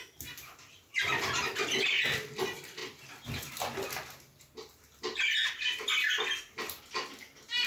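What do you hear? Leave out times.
Domestic canary singing.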